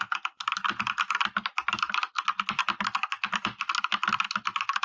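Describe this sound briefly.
Typing on an Akko 5108 RGB mechanical keyboard with Akko pink jelly linear switches (45 g operating force): a fast, continuous run of keystrokes, soft and fairly quiet.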